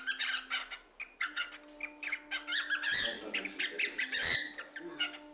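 Cockatiel bathing in a shallow metal bowl of water, splashing and fluttering its wings in quick irregular bursts, with two louder splashes about three and four and a half seconds in.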